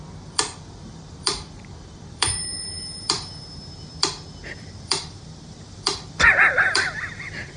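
Mechanical metronome ticking steadily, a sharp click about once a second, with a bell ringing on two of the beats. About two-thirds through, a cat gives one short meow.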